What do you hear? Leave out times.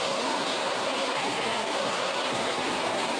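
Horsetail Falls, a tall ribbon waterfall, pouring into its plunge pool: a steady, unbroken rush of falling water.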